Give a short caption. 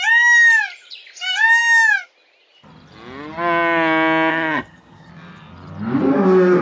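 A run of different animals' calls.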